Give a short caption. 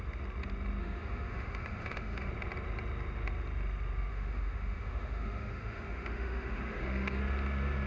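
Motorcycle engine running under load on the move, its pitch rising and falling several times as the rider opens and closes the throttle through a series of bends.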